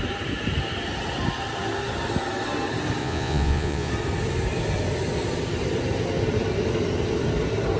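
JR West 683 series 4000-subseries electric limited express pulling away and gathering speed past the platform. The motors give a whine that glides upward in pitch, over a rumble of wheels on rail that grows steadily louder.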